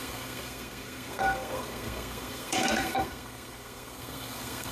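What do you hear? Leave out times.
Shrimp and vegetables frying quietly in a stir-fry pan.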